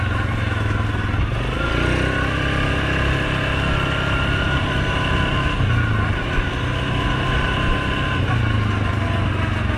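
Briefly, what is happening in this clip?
A Suzuki King Quad 750 ATV's single-cylinder four-stroke engine running while riding.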